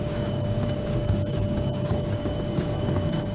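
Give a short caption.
Hands pressing and spreading soft, risen yeast dough across an oiled round baking tray: faint rubbing and patting, over a steady faint hum.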